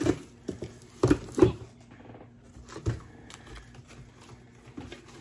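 Handling noise: a few short knocks and rustles of cardboard and clothing being moved about and unpacked from a box.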